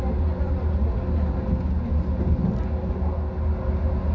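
Busan Metro Line 4 rubber-tyred light-rail train running at speed through a tunnel, heard from inside the front car: a steady low rumble with a faint steady hum over it.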